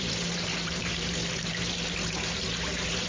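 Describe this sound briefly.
Dumplings deep-frying in a commercial fryer: the oil bubbles with a steady crackling hiss and scattered small pops, over a constant low hum.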